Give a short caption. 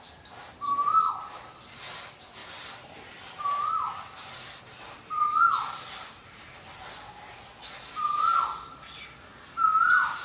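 Birds calling.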